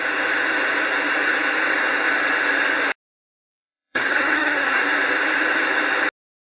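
Analogue TV static: steady white-noise hiss from a CRT television showing snow. It fades in, cuts off abruptly about two and a half seconds in, resumes a second later for about two seconds, and cuts off again.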